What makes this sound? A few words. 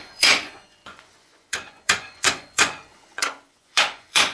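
angle grinder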